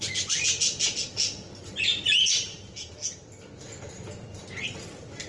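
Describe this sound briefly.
Caged budgerigars chirping and squawking in short, sharp bursts, with wing flutters among them.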